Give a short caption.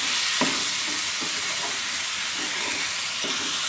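Ground spice paste sizzling in hot oil in a non-stick frying pan while a spatula stirs and scrapes it.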